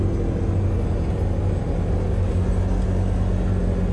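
Side-by-side off-road vehicle driving on a dirt road, heard from inside its open cab: the engine runs steadily under a loud, even road noise.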